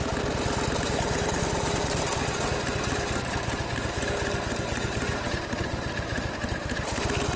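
Custom Harley-Davidson big-twin chopper's V-twin engine running steadily as the bike is ridden slowly, an even beat of firing pulses.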